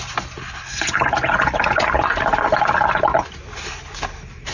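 Bubbling from a child blowing through a drinking straw into a tub of watery ink bubble mixture. It starts about a second in, runs for about two and a half seconds, and stops abruptly.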